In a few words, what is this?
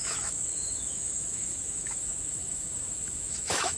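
insects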